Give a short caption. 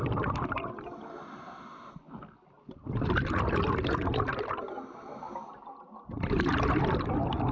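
Scuba diver breathing through a regulator underwater.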